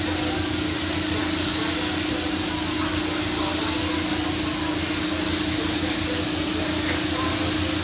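Air-fed paint spray gun hissing steadily while spraying base coat onto a vehicle panel, with a steady low hum underneath. The hiss cuts out for a moment near the end as the trigger is released, then starts again.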